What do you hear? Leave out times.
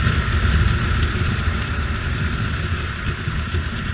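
CSC RX4 motorcycle riding on an open road: heavy wind rush over the camera microphone, with the engine note running underneath.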